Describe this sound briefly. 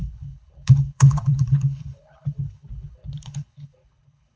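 Typing on a computer keyboard.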